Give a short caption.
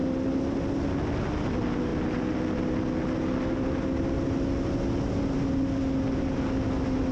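Lotus 79 Formula 1 car's Cosworth DFV V8 heard onboard at speed.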